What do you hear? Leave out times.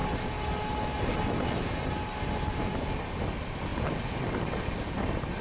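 Passenger train running at speed, heard from an open coach door: a steady rumble of wheels on rail with wind buffeting the microphone.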